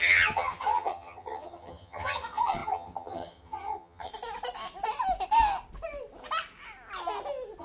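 A baby and a toddler laughing in repeated bouts of giggling, with a high-pitched squeal near the start and short pauses between bouts.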